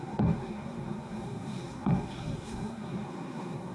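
Two short knocks of glass mixing bowls and a spatula as icing is scooped into small glass bowls, one about half a second in and the other about two seconds in.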